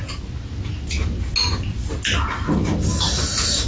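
Metal spoons clinking against bowls during a meal: a handful of light, separate clinks spread over a few seconds, over a low steady rumble.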